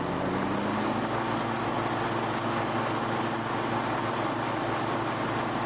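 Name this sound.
mower engine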